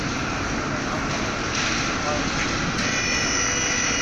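Steady background noise, then about three seconds in the electric scissor lift's hydraulic power pack starts with a high, steady whine as the platform begins to rise.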